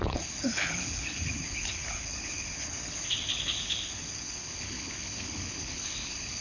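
Steady high-pitched chorus of insects, with a brief cluster of chirps near the middle. A single sharp knock sounds just after the start and is the loudest thing heard.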